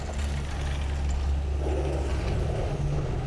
Maribor, Pohorje ropeway - ground station
sound of the Pohorje ropeway ground station, the whole structure is resonating. most arriving cabins are empty, the departing ones are crowded by downhill bikers.
(SD702, DPA4060)